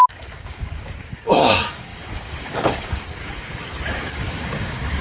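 A steady censor bleep that cuts off just after the start, then low wind noise on the microphone, with a short sound falling in pitch about one and a half seconds in and a single click near the three-second mark.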